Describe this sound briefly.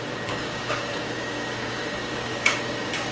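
A few light plastic clicks and taps from a GoPro arm mount being fitted onto the top of a helmet.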